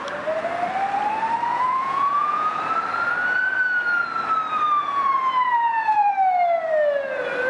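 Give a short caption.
Emergency vehicle sirens in city traffic.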